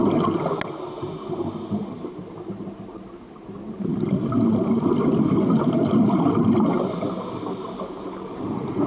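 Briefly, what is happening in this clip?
Diver breathing underwater through a surface-supplied full face mask.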